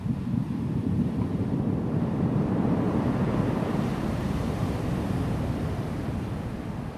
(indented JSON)
{
  "title": "南迴公路 南興, Dawu Township - Sound of the waves",
  "date": "2018-03-23 13:15:00",
  "description": "at the seaside, Sound of the waves\nZoom H2n MS+XY",
  "latitude": "22.31",
  "longitude": "120.89",
  "altitude": "2",
  "timezone": "Asia/Taipei"
}